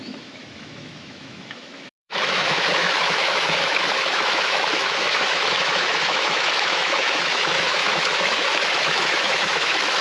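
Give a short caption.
Small forest stream cascading over mossy rocks.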